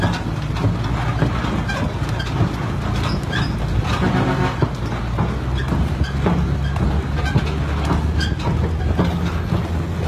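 Heavy truck hauling a flatbed container trailer at close range: a steady low engine hum under road noise, with frequent short knocks and rattles. A brief pitched tone sounds about four and a half seconds in.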